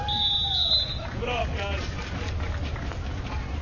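Steady low wind rumble on the microphone, with a drawn-out shout and scattered voices of the crowd and players after the point, and a short high whistle-like tone in the first second.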